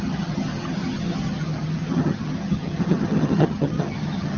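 Distant, steady low rumble of the Airbus A350's Rolls-Royce Trent XWB jet engines as the airliner rolls slowly along the runway. A few short louder noises come between two and four seconds in.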